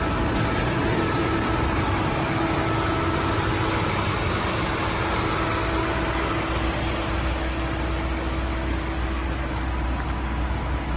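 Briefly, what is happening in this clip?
The BMW 750i's 4.4-litre twin-turbo V8 running with the hood open: a steady mechanical hum with a held tone.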